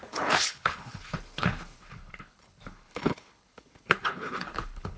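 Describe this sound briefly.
Handling noises.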